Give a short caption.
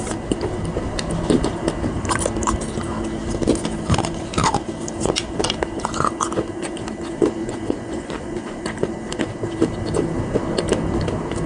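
A person bites into clay pots and chews the pieces, making repeated sharp crunches.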